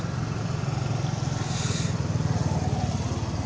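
Steady low rumble of an engine running, with two brief high hissing sounds, one at the start and one about two seconds in.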